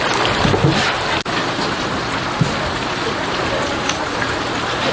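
Chicken pieces frying in a vat of hot oil, a steady sizzle, with a short bit of voice about a second in.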